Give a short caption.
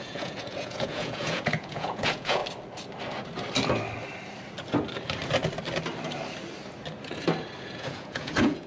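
Irregular clanks, knocks and scrapes of a hard-plated armored catfish (pleco) and a hook blade against a stainless steel kitchen sink as the fish is gutted.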